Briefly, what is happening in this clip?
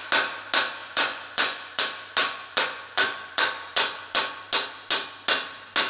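Hammer blows on steel.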